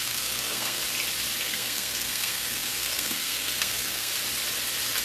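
Shredded chicken and onions sizzling steadily in olive oil in a skillet, a constant high hiss of frying.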